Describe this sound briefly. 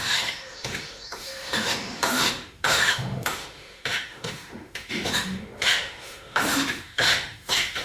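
A steel spoon stirring and scraping a dry roasted flour mixture in a metal pan, mixing in sugar, with repeated scraping strokes against the pan.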